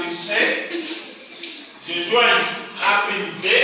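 Speech: voices talking in bursts throughout, words the transcript did not catch.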